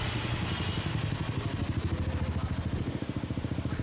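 An engine running steadily close by, with a fast, even pulse.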